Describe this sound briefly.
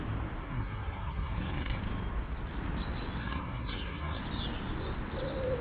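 Small birds chirping with short high calls, scattered throughout.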